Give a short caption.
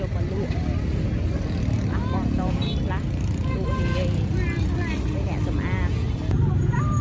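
Busy street ambience with a steady rumble of road traffic from passing cars and motorbikes, and scattered voices of people nearby.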